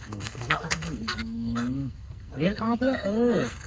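Vocal calls: one held note about a second in, then a quick run of short rising-and-falling calls near the end.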